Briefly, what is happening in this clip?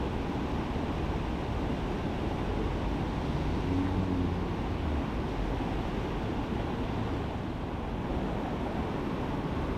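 A river swollen by a night of heavy rain, rushing hard: a steady, unbroken noise of fast-flowing water.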